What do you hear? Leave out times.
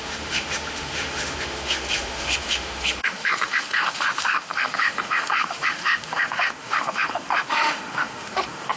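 A flock of ducks quacking and chattering in quick, overlapping calls, with a low rumble underneath.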